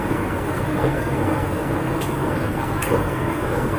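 Steady low background hum of kitchen noise, with two faint light clicks a little past halfway.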